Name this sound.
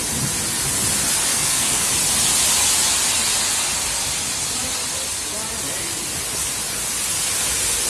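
rain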